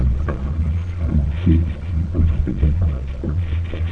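Drift boat moving on a river: water splashing and knocking against the hull in an irregular patter, over a steady low rumble.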